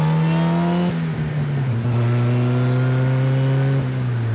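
A DF Goblin kit car's Chevy Cobalt four-cylinder engine revving under acceleration. Its pitch climbs, falls back about a second in, climbs again, and falls back near the end.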